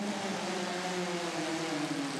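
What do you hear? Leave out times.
Several demolition-derby compact-car engines running at once, revving up and down so their pitch rises and falls, with a few knocks mixed in.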